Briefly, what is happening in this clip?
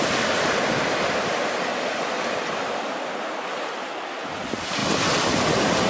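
Small waves breaking on a flat sandy beach and washing up the sand as foamy surf.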